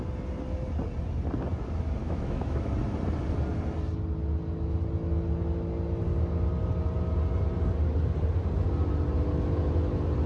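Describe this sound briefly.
BMW E90 M3's V8 pulling under acceleration, heard inside the cabin over a low road rumble.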